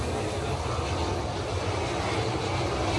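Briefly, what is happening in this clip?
A field of 410 winged sprint cars racing on a dirt oval, their methanol-fuelled 410 cubic-inch V8s running at high revs in a continuous drone that swells and fades as the pack circles the track.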